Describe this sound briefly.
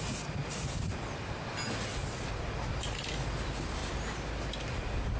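Aerosol spray paint can hissing in many short bursts with brief pauses between.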